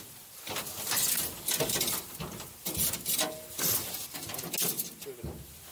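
Scattered clicks and taps of pliers and a hook as a caught tigerfish is unhooked on the aluminium deck of a boat, with one sharp click a little before the end.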